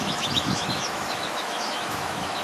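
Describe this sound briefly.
Outdoor ambience full of short, high bird chirps and tweets, over a steady background hiss with a faint constant hum. A few short low rumbles stand out.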